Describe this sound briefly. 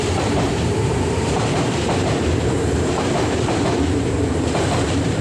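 Nagoya Municipal Subway 3000-series electric train pulling away and accelerating, its chopper-controlled traction motors giving a whine of several tones that rise in pitch. As the cars pass close by, a loud running rumble sets in with repeated clacks of wheels over rail joints.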